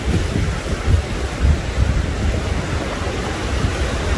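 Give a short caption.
Small surf breaking and washing up a sandy shore: a steady hiss with an uneven low rumble beneath it.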